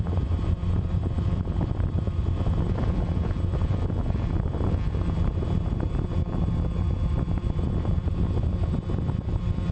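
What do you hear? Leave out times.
DJI Phantom 1 quadcopter's four electric motors and propellers buzzing loud and steady, heard close from the camera on the drone in flight.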